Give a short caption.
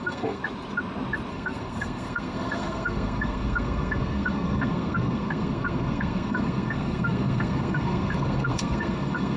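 Inside a car.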